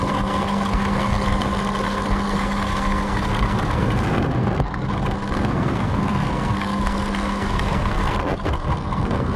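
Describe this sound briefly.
Heard underwater, a loud steady engine drone at a fixed low pitch, typical of a boat motor carrying through the water.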